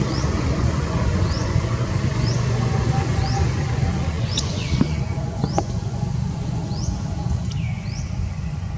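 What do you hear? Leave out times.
Outdoor background.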